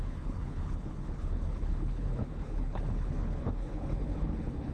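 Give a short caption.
Storm wind.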